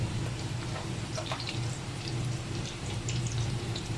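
Breaded chicken-and-potato cutlets deep-frying in hot oil: a steady sizzle with scattered small pops, the second side cooking after being turned. A low steady hum runs underneath.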